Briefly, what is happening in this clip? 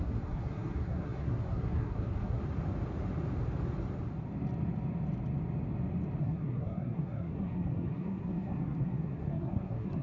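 Steady low roar of a Boeing 747-400's cabin in cruise flight: jet engines and rushing airflow heard from an economy seat.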